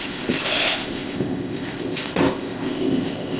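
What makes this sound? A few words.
wrapping paper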